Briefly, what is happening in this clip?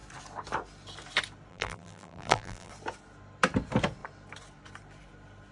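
Pattern paper being cut down to size and handled.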